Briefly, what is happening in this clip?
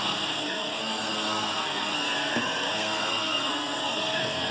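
Shark upright vacuum cleaner running steadily over carpet, a continuous whir with a steady hum. Its loudness swells and dips slightly as it is pushed back and forth.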